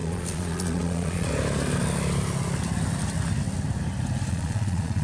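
Motorbike engine running as it passes along the road, the sound swelling to its loudest about two seconds in and then easing off, over a steady low engine hum.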